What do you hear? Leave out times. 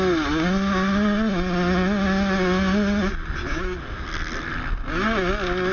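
125cc two-stroke motocross bike engine revving hard on a helmet-camera lap, its note rising and falling with the throttle and dropping out briefly several times at shifts and off the gas.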